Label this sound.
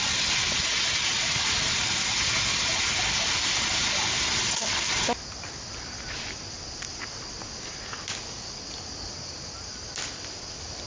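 frying food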